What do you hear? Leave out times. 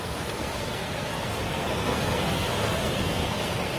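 Sea waves washing and breaking on the shore, swelling a few times.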